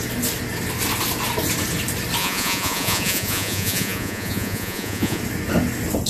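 Kitchen tap running water in a steady splash, then turned off about five and a half seconds in.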